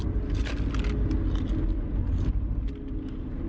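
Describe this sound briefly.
Steady low road rumble inside a moving car's cabin, with scattered light clicks and rustles.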